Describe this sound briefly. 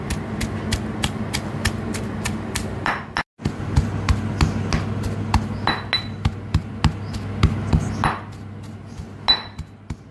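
Stone pestle pounding boiled shrimp in a granite mortar.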